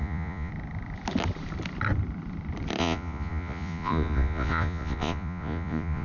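Scattered sharp knocks and clicks on a plastic fishing kayak as gear is handled on board, with a short rasp about two and a half seconds in. Under it, a low wind-and-water rumble and a faint steady high tone.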